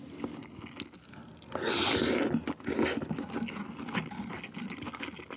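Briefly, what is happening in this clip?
Close-miked eating sounds: wet chewing of rice and pork kimchi stew.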